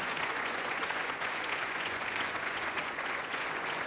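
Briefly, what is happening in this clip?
Audience applauding.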